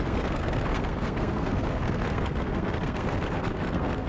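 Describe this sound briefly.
Loud, steady wind buffeting a microphone held out of a moving passenger train's window, over the train's running noise.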